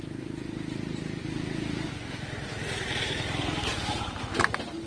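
A small engine running steadily, growing a little louder toward the middle, with one sharp knock about four and a half seconds in.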